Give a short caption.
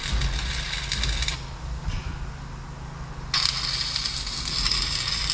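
Arc welding on a steel gate hinge.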